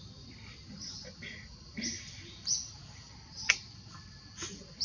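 Birds chirping: several short, high chirps at irregular spacing, with one sharp click about three and a half seconds in.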